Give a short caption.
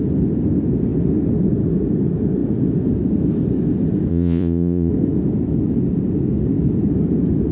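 Airliner cabin noise in flight: a steady, even low rumble of jet engines and airflow heard from a window seat.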